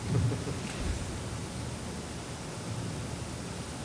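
Steady low rumble of auditorium room noise, with two soft low thumps in the first second.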